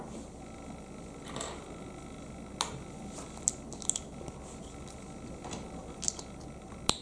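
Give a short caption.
LEGO plastic bricks clicking and tapping as they are pressed together by hand to build a chess piece: irregular sharp snaps.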